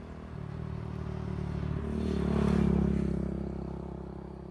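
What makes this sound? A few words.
motorcycle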